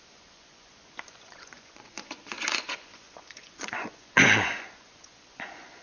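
Clear plastic water bottle crinkling and clicking as it is handled after a drink, with one louder sudden noise about four and a half seconds in.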